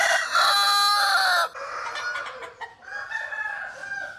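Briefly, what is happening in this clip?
Roosters crowing one after another, with clucking between the crows.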